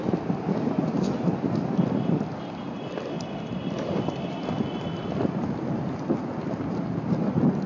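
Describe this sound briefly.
Penny board's small polyurethane wheels rolling over an asphalt path at cruising speed: a steady, rough rumble with scattered clicks.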